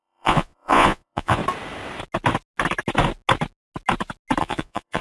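Computer keyboard typing: quick, irregular key clicks, several a second, starting about half a second in, the first two the loudest.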